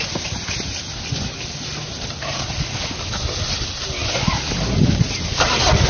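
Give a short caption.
A large flock of goats moving on foot, with hooves shuffling and clicking and a few faint calls.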